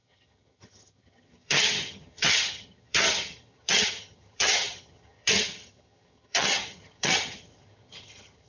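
Metal baking tray of piped macaron shells banged flat onto the worktable: eight sharp bangs starting about two seconds in, roughly three-quarters of a second apart, each ringing briefly. Rapping the tray this way knocks air bubbles out of the piped shells.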